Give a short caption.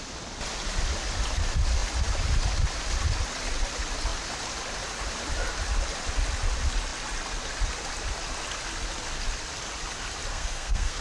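Steady rush of running water, with irregular low rumbles of wind buffeting the microphone.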